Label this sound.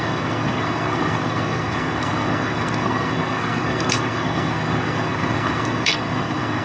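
room noise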